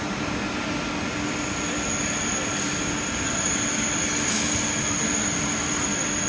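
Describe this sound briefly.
Train running through the station tracks.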